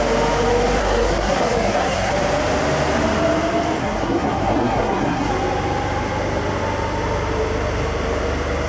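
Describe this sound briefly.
Madrid Metro electric train pulling out of an underground station, its traction motor whine rising in pitch as it gathers speed over a low rumble. After a cut, a train running into the station with a steady hum and faint high wheel squeals.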